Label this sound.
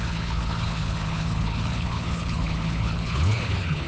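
car engine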